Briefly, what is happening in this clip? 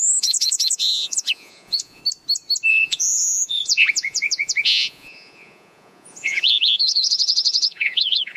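Sparrow chirping in bouts of quick, high chirps and short rapid trills.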